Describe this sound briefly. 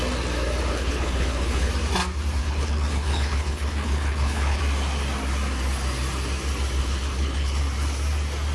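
Diesel engine of a loaded Hino cargo truck labouring uphill round a steep hairpin, a deep pulsing rumble that swells as it passes close, over the hiss of traffic on the wet road.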